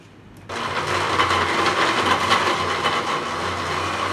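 Electric countertop jug blender running, grinding boneless chicken with green chillies into mince. It starts abruptly under a second in, then runs steadily with a low hum.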